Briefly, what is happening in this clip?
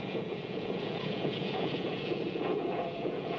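Union Pacific 4000-class "Big Boy" articulated steam locomotive rolling past on the rails: a steady, unbroken train noise that grows slightly louder.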